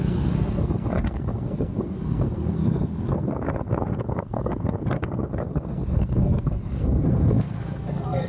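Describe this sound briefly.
Motorcycles running along a hill road: a steady engine drone with wind rushing over the microphone, and voices calling out over it in places.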